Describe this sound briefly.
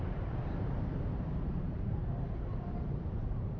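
Steady city traffic noise: a continuous low rumble of cars idling and moving past on a busy road.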